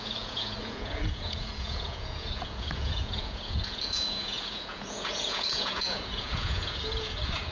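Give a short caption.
Indistinct distant voices over steady tape hiss.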